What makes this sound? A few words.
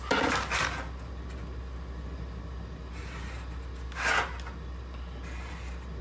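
metal straightedge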